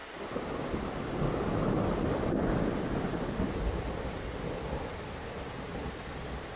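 A deep rumble swells in about half a second in, is loudest around two and a half seconds, then settles to a lower, steady rumble.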